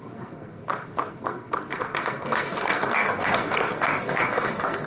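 Audience clapping, starting about a second in and thinning out near the end.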